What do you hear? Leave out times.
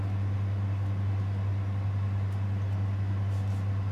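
A steady low machine hum, unchanging, with a few faint light clicks over it.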